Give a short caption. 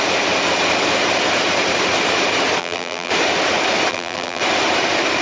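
Wärtsilä marine diesel engines running in a ship's engine room: a loud, steady machinery din with a fast, even pulse low down and a steady high whine on top.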